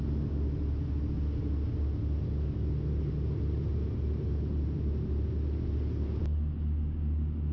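Riverboat's diesel engine running steadily, a loud low rumble heard on board the moving boat. A sharp click comes about six and a half seconds in.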